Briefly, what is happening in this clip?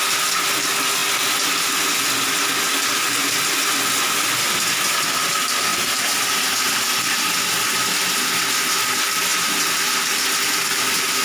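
Electric drain-cleaning machine running steadily with a high whine, its motor spinning the spiral steel cable down a clogged drain to clear the blockage.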